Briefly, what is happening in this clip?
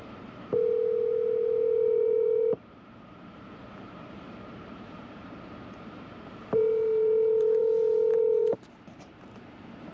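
Telephone ringback tone over the pickup's speakers as an outgoing call rings unanswered.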